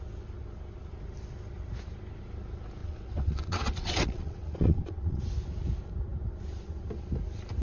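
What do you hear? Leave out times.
Steady low rumble of an idling car engine.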